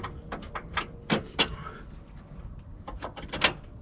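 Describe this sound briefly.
Needle-nose pliers clicking and scraping on steel while spreading a new cotter pin on a truck's cab lift cylinder mount: a string of irregular sharp metal clicks.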